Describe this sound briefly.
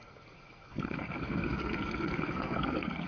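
Scuba diver breathing through a regulator underwater: a hiss on each inhale and a burst of bubbling exhaust on each exhale, repeating slowly several times.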